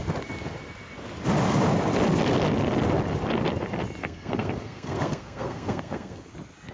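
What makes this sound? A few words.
wind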